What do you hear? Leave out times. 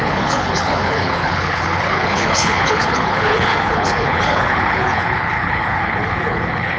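Steady noise of a railway yard, with voices murmuring in the background and a few faint clicks.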